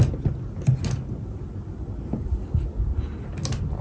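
Brass portal cap being handled and seated on an Axial Capra's plastic portal axle housing: one sharp click right at the start, then a few light taps and scrapes of brass against the housing.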